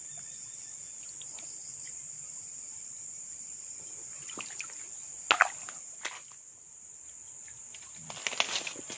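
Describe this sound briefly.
Insects droning steadily at a high pitch.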